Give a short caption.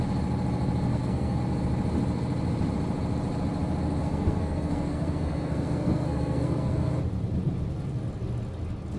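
JR Hokkaido KiHa 40 series diesel railcar idling while standing still.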